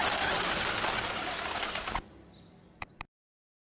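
Baku pigeons cooing and stirring, a dense busy sound that cuts off suddenly about halfway through. Two sharp clicks follow near the end.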